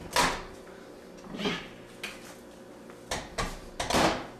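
Over-the-range microwave door being opened with a latch click and the heated food taken out, with a few softer knocks of handling and a louder knock about four seconds in.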